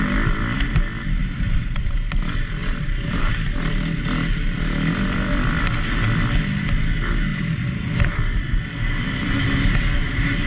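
Four-stroke single-cylinder 250 cc motocross bike engine running hard at race pace. Its pitch keeps rising and falling with throttle and gear changes, and a few sharp clicks and knocks come through along the way.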